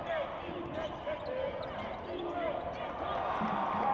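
Basketball game sound on a hardwood court: the ball being dribbled and players' shoes squeaking in many short chirps, over the general noise of voices in the arena.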